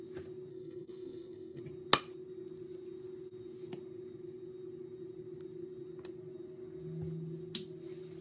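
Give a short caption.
Scissors snipping open rubber balloons full of glue: several sharp clicks.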